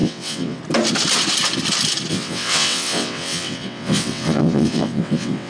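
Irregular gusts of wind buffeting the microphone, over the low running of road traffic engines.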